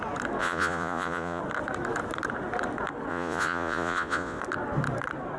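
Busy fast-food restaurant dining room: a steady murmur of diners' chatter with frequent sharp clicks and clatter, several a second.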